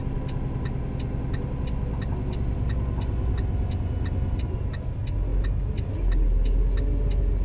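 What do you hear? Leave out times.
Volvo VNL 780 semi truck's diesel engine running steadily, heard inside the cab, with a fast, even ticking throughout.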